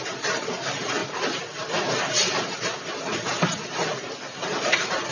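Marker and eraser working on a whiteboard: faint rubbing and light taps, with one sharper tap about two seconds in.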